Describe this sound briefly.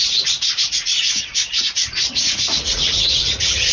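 Many budgerigars chirping and chattering in an aviary, a dense continuous twittering, with a few low bumps from handling.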